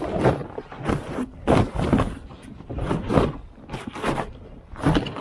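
Fabric snowmobile cover rustling and scraping as it is dragged and tugged over the sled, with footsteps in snow. The sound comes as a series of short, irregular bursts.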